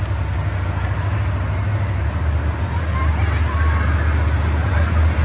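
Monster truck engines running in the arena, a deep, steady rumble that grows slightly louder.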